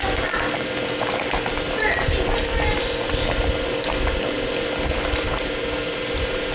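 Thick onion jam at a roaring boil in an enamelled cast-iron pot, bubbling and popping with many small scattered pops, while a wooden spoon stirs through it. A steady low hum runs underneath.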